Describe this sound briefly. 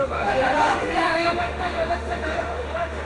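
Chatter of several people talking and calling out over one another, with a steady low hum underneath.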